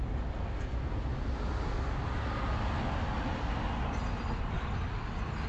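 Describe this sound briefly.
City street traffic heard from a moving bicycle: a steady low rumble.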